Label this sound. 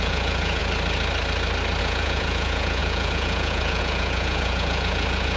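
engine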